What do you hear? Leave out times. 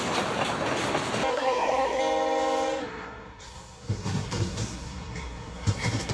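A CSX diesel locomotive's air horn, a chord of several tones, sounds long, long, short, long, the pattern of the grade-crossing signal.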